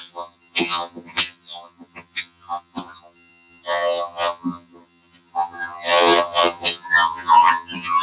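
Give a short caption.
Close-up chewing of fried silkworm pupae mixed with rice, eaten by hand.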